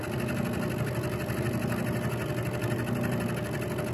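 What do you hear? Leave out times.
Bridgeport Series 1 milling machine's roughing end mill climb milling, a steady dense cutting noise.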